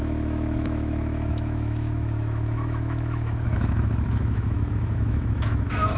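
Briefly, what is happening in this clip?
Side-by-side UTV engine idling steadily, with a few sharp knocks and clatters.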